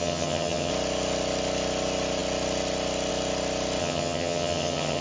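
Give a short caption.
Small petrol engine of a portable water pump running steadily at a constant speed, drawing water out of the pond through its hose.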